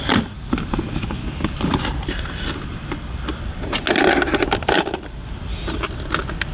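Cables, plastic plugs and cigarette-lighter adapters rustling and clacking against the inside of a plastic toolbox as they are pushed into place, with a few sharper knocks. A cluster of louder plastic knocks near the end comes as the toolbox lid is shut.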